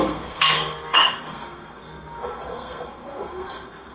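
Two sharp metallic clinks about half a second apart, from a pair of plate-loaded dumbbells held together and knocking against each other as they are moved.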